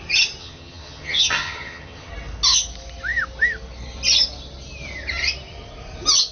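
Lorikeets screeching: short harsh calls about once a second, with two brief rising-and-falling whistled notes about three and a half seconds in.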